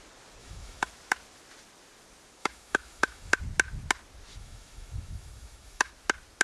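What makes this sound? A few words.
mallet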